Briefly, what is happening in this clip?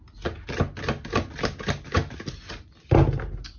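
Magdalene Oracle cards being shuffled by hand.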